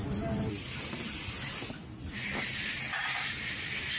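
Steady hiss and scrubbing as a scooter's variator and roller weights are cleaned in a tray of solvent, dipping briefly about halfway and swelling louder near the end.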